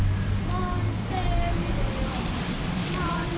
after a long day in the amusement park some children and grown-ups walk home singing
Montevideo, Uruguay